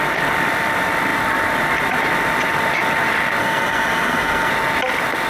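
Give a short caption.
Steady hiss and hum of an old home-camcorder recording, with a thin constant whine and no voices.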